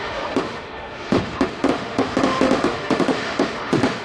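Aerial firework shells bursting: a single sharp bang about half a second in, then a rapid, irregular string of bangs that stops shortly before the end.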